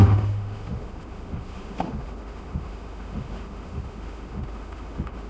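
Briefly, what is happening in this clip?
A sudden loud jolt in a car driving on a wet road: a burst of knocking and rattling.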